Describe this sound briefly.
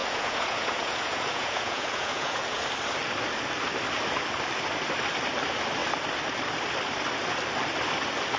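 Fast mountain stream rushing over rocks in a small cascade, a steady loud rush of water.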